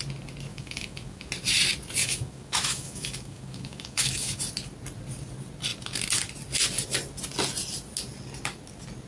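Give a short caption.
Folded paper modules of a 3D origami figure rustling and scraping as they are pushed into place one by one, in short, irregular scratchy bursts.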